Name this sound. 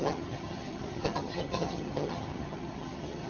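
wok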